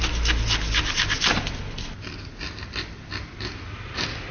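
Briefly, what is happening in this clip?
Steel leather-working blades, an edge beveler and a knife, scraping and shaving the edge of a piece of leather, with a handful of sharp clicks scattered through.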